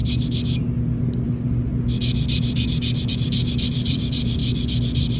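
Flat sharpening stone rubbed against the cutting edge of a Gracey 17-18 curette in quick, even strokes. It makes a rhythmic, high-pitched scraping that pauses for about a second, about half a second in, and runs over a low steady hum.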